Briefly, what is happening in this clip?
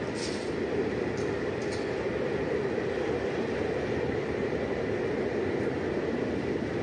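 Freight train of container, flat and tank wagons rolling steadily past at close range: wheels rumbling and clattering over the rail joints.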